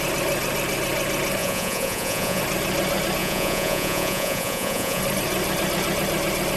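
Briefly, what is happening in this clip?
2003 Hyundai Elantra's 2.0-litre four-cylinder engine idling steadily with a misfire on cylinder 3. The misfire comes from an intake manifold gasket leaking around the base of that cylinder's injector.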